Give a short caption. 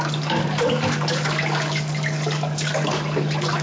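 Water running from a tap into a sink, with many small irregular splashes.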